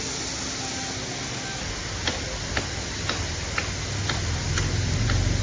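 Shallow river water rushing steadily over small rock cascades. From about halfway in, an even ticking comes in at about two ticks a second. A low rumble grows louder toward the end.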